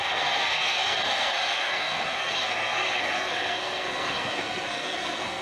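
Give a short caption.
Jet airliner engines running steadily as a Boeing 767 freighter taxis.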